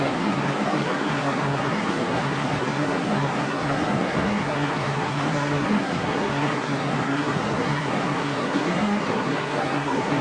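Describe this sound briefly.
Large metal-grilled Mastercraft floor fan running steadily: an even rush of air over a constant low motor hum.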